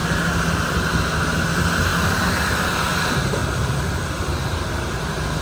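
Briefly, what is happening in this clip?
A John Deere farm tractor's diesel engine runs steadily under load as it tows a loaded trailer through deep floodwater, with water rushing and splashing around the wheels.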